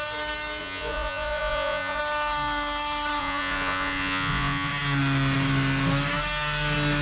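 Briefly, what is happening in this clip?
Corded oscillating saw running continuously as it cuts away wood from a boat's hull planking to shape a scarf.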